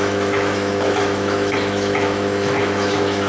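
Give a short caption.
Steady low electrical hum of aquarium equipment, such as a pump.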